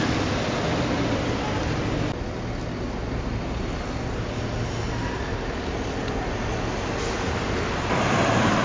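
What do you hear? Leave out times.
Steady city road-traffic noise, a continuous rush of passing vehicles.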